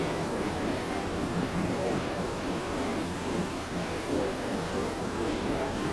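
Wind buffeting the microphone: a loud, steady rumbling rush with no clear motor tone.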